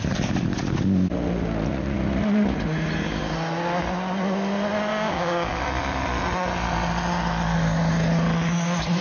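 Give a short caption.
Rally cars, among them Ford Fiestas, passing at full speed on a wet tarmac stage one after another. Their engines rev up through the gears and drop at each shift or lift, over the hiss of tyres on the wet road.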